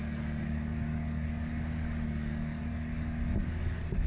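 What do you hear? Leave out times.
A small boat's engine running steadily under way.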